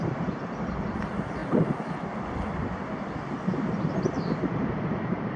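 Airbus A330 twin-jet airliner at takeoff power, its engines giving a steady rumble with a gusty, crackling low end as it lifts off the runway.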